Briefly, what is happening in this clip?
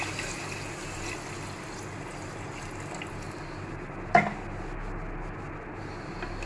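Water poured into a pot of browned mutton curry.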